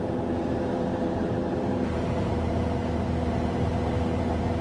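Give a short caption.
Cessna 172 Skyhawk's single piston engine and propeller running steadily in cruise, heard inside the cabin as a constant droning hum. Its tone shifts abruptly a few times.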